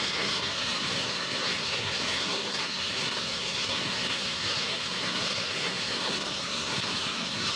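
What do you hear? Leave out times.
Small single-cylinder petrol engine running steadily, driving a multifunction grass chopper machine as dried corn cobs are fed into its hopper and crushed.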